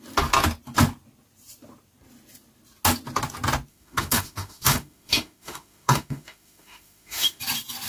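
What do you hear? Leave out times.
Hand work on amplifier parts.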